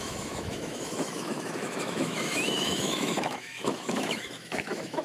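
Radio-controlled monster trucks racing on dirt, their motors and gears whining at full throttle with a rising whine near the middle. Then a few sharp knocks as the trucks bounce and land.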